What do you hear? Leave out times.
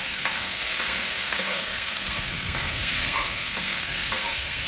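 Food stir-frying in a hot pan, a steady sizzle while it is stirred.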